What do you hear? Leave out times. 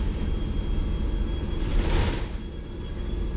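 2004 Gillig Advantage bus running.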